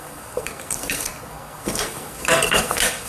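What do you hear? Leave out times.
Small hard objects clicking and knocking against each other. First come a few separate knocks.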